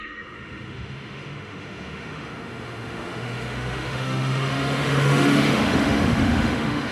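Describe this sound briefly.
German two-tone emergency-vehicle sirens (Martinshorn) on fire and rescue vehicles responding.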